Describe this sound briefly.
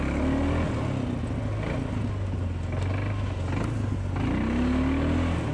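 ATV engine running hard as the quad rides a wooded trail, heard from an onboard camera.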